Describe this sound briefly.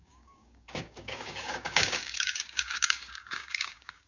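Small clear plastic parts drawers being pulled from and handled at a storage cabinet, with LEGO pieces rattling and clattering inside as parts are picked out.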